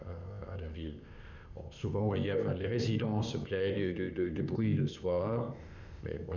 Ottignies-Louvain-la-Neuve, Belgique - David Phillips
David Phillips is working in Louvain-La-Neuve since 23 years. He gives his view on the city evolution. His look is very interesting as he's involved in architecture. This is a rare testimony.